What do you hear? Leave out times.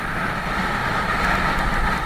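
Downhill mountain bike rolling fast down a dirt and loose-gravel trail.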